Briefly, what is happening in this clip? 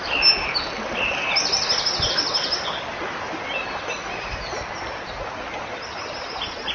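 Several small birds singing and calling in short, scattered chirps and phrases.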